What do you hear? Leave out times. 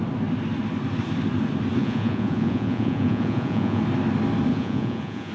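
Tractor engine running steadily as it pulls a loaded grain cart, a low, even hum with no break.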